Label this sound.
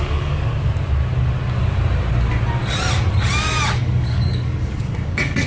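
drill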